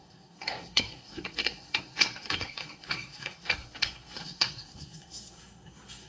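Handling noise from off-camera lab items: a run of irregular clicks and rasping scrapes, starting about a second in and dying away around the five-second mark.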